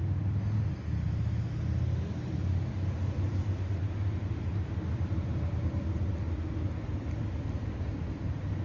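Steady low engine rumble, easing off a little in the second half.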